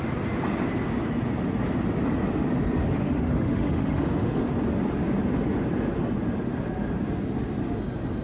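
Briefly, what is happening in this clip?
New York City Subway Q train pulling into the underground station.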